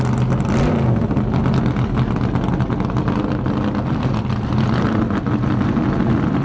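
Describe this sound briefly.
Several vintage Trans-Am Camaro and Boss 302 Mustang race cars with V8 engines, running loud and steady at low revs as they roll slowly past.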